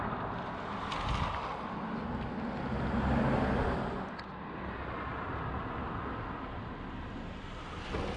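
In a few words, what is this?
road traffic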